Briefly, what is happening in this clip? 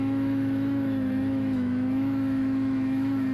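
Ski-Doo Gen 5 turbocharged two-stroke snowmobile engine running at high, steady revs, wavering a few times.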